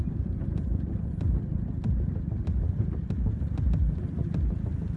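9-inch gauge ride-on steam train running, heard from a passenger car: a steady low rumble with a sharp click about every two-thirds of a second.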